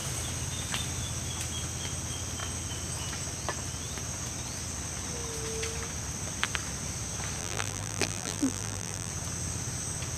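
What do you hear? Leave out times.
Steady high-pitched insect chorus, cricket-like.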